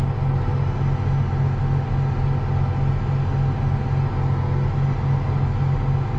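John Deere 8270R tractor's six-cylinder diesel engine running steadily under the load of a mole plough, heard from inside the cab as an even low drone.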